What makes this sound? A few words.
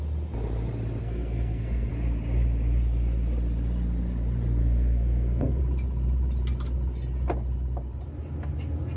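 vehicle engine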